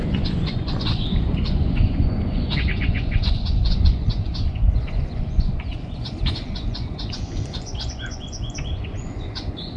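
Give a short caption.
Small birds chirping and calling on and off, many short high notes, over a low steady rumble.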